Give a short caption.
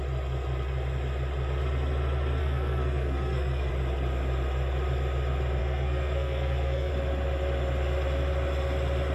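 Caterpillar D6G crawler bulldozer's diesel engine running steadily under load as the dozer pushes wet soil.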